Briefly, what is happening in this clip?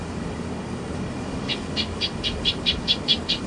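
A small bird calling.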